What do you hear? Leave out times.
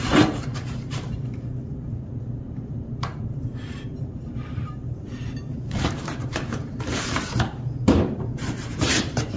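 Stoneware dinner and salad plates and their cardboard separators being handled: irregular rubbing and scraping with several sharp knocks as plates are set down, in two clusters with a quieter stretch between.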